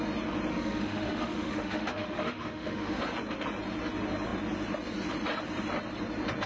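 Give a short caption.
Excavator engine running steadily as the bucket digs and scrapes through stony soil.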